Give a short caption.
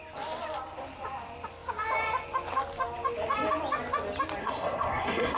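Chicken clucking while settling on a roost in a tree: a run of short, evenly repeated clucks.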